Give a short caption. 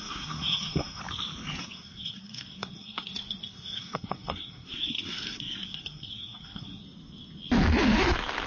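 Night chorus of frogs and insects, a high trill pulsing steadily, with a campfire crackling and giving off sharp pops now and then.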